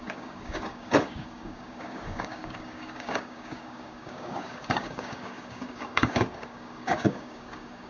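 Utility knife slitting packing tape on a cardboard box and the cardboard flaps being pulled open: scattered scrapes and knocks every second or so over a low steady hum. Near the end, a quick run of crinkly handling noise.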